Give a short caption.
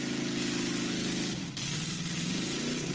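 Lifted mud-tyred pickup truck's engine revving hard in a mud pit, its pitch rising and falling again and again as the tyres spin and sling mud.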